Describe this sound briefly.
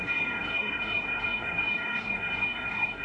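Railroad crossing bell ringing in rapid, even strikes while the last cars of a Metra bilevel commuter train roll past.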